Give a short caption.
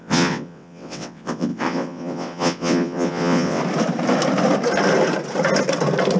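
Scrap being shifted in a van's cargo area: plastic jugs and bottles rustling and knocking, and stainless-steel sheet metal scraping and clattering as it is pulled out.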